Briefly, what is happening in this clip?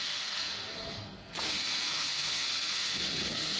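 Pneumatic chisel mortiser cycling on compressed air.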